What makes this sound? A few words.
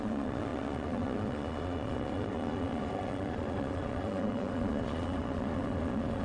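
bus engine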